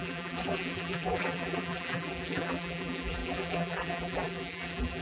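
Steady background hiss with a faint low hum, broken by a handful of small, faint clicks and taps, the sharpest about two and a half seconds in.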